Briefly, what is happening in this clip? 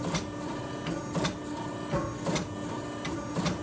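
Forging press running with a steady hum while a punch is pressed into a red-hot mild-steel billet to punch an axe eye.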